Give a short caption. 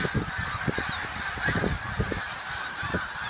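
A large flock of snow geese calling together, a dense unbroken chorus of honks, over irregular low rumbles.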